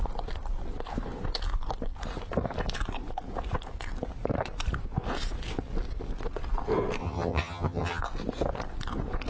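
Close-up biting and chewing of a soft cream-filled bread roll: mouth sounds with many small, irregular clicks and smacks.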